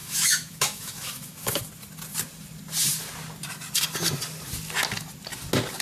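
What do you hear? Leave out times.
Scattered handling noises of a DVD box set and its cards being moved about: short rustles, clicks and taps at irregular moments, over a low steady hum.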